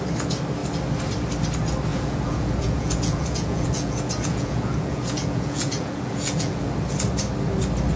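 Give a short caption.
Grooming shears snipping through a Yorkshire Terrier's coat in short, irregular clicks.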